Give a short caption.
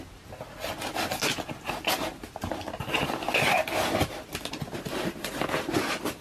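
A folding knife slitting packing tape along the seam of a cardboard shipping box, with cardboard scraping and rustling and a few sharp clicks.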